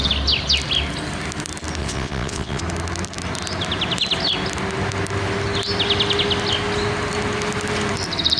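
A small bird singing short trilling phrases that fall in pitch, four times, over a low steady outdoor rumble. A steady hum comes in near the middle and falls away near the end.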